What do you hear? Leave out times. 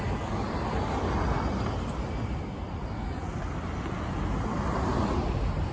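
Steady road traffic on a busy city street.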